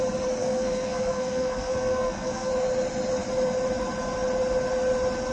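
Coaxial cable stripping machine humming steadily while switched on between strips: one held tone with fainter overtones above it.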